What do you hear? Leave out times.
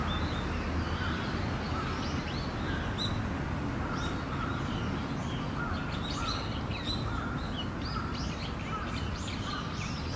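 Outdoor park ambience: small birds chirping and twittering throughout.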